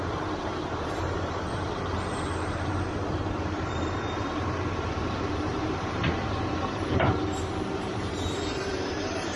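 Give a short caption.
John Deere loader tractor's diesel engine running while it carries round hay bales on a bale grapple and sets one into a feeder.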